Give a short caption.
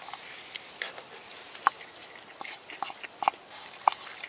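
A wooden spoon scraping and clicking against a small frying pan as food is scooped out and eaten, with some chewing; scattered light clicks throughout.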